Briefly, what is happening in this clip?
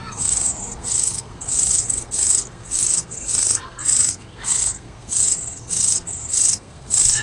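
Cardinal nestlings begging.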